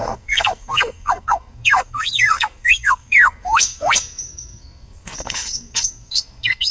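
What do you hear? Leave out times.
Lyrebird singing close up: loud harsh, crackling passages alternate with runs of quick whistled notes that sweep downward in pitch, with short pauses between phrases.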